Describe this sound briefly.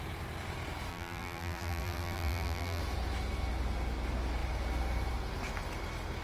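Road traffic going by on a city street.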